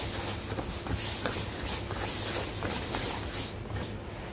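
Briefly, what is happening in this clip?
Hands rolling and tightening a ball of yeast dough on a floured countertop: faint rubbing and brushing against the counter.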